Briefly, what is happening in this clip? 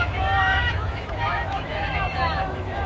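Many high-pitched girls' voices calling and chattering from the softball dugout and field.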